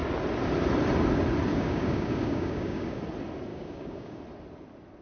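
Ocean waves breaking and washing in: a rush of surf that swells to a peak about a second in, then slowly dies away.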